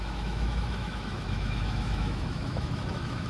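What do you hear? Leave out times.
Land Rover Discovery 3 driving slowly along a gravel track.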